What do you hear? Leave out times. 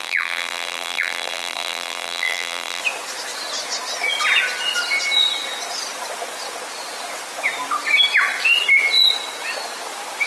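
Birds chirping and calling.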